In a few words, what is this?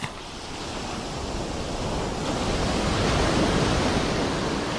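ocean waves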